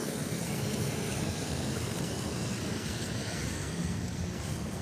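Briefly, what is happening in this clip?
Steady low rumble of city traffic on a rain-wet street.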